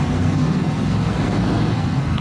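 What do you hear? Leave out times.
Low steady hum of vehicle engines in nearby traffic.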